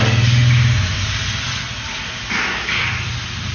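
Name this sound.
motor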